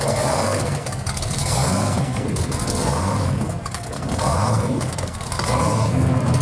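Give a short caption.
Supercharged V8 of a pro street Camaro running loud and rising in revs several times as it pulls away.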